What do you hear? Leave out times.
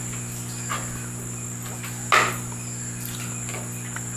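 Light clicks and knocks from a motorcycle phone holder and mirror mount being handled and adjusted on the handlebar, scattered irregularly.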